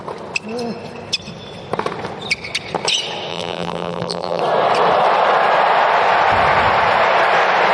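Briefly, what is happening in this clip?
Tennis rallies on a hard court: repeated sharp racket strikes and ball bounces, with crowd applause and cheering swelling up after points and cutting off suddenly.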